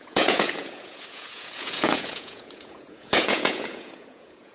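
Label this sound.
fireworks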